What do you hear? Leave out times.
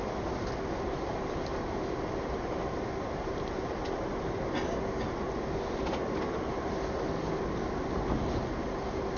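New York City subway 7 train running between stations, heard from inside the car: a steady rail rumble with a constant motor hum.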